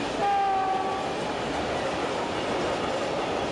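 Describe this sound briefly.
Diesel locomotive horn.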